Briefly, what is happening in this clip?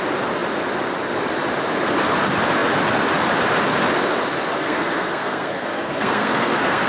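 Wind rushing past an FPV model aircraft's onboard camera in flight, with a thin, steady, high whine from its electric motor running underneath.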